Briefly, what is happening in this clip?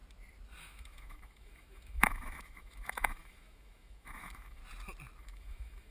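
Camera handling noise.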